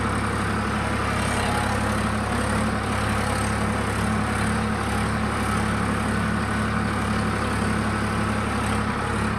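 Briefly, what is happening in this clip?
Sonalika DI 47 tractor's diesel engine running steadily while the tractor pulls a nine-tyne cultivator through the soil.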